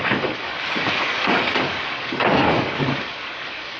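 A door being opened and shut, a few knocks with the heaviest thud about two and a half seconds in, over a steady background hiss.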